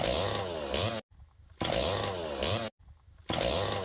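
Two-stroke chainsaw engine revving up and back down in three bursts of about a second each, each one cut off abruptly.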